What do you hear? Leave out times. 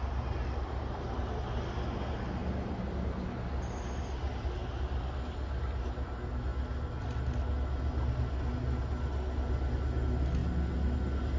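G class diesel-electric locomotive hauling a container train, its engine running with a steady low drone along with rail noise, growing louder as it approaches.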